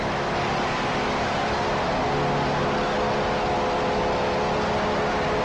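Hockey arena crowd cheering loudly for a goal, with the arena's goal horn sounding over it as a steady low chord. A high steady tone comes in near the end.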